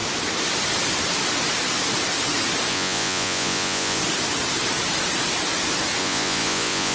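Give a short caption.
Water pouring from the perforated arms of a pipe-type liquid distributor as many thin streams splashing onto steel grating: a steady, even hiss.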